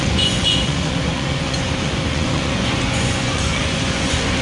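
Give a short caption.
Steady low rumble of street traffic with a constant hum.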